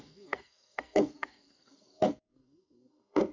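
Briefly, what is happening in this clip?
Repeated blows of a hand tool striking wood.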